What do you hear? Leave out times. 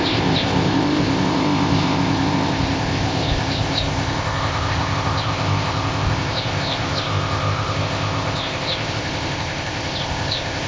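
Kia Stinger GT2's 3.3-litre twin-turbo V6 just after a cold start.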